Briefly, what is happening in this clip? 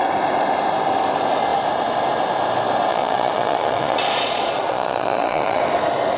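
Radio-controlled Mercedes-Benz Actros truck's sound module playing a steady diesel-engine drone as the model drives.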